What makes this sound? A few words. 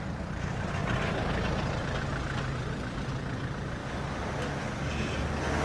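traffic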